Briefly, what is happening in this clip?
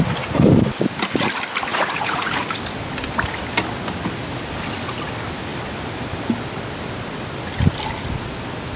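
Pond water trickling and splashing as a plastic pot is dipped in and filled.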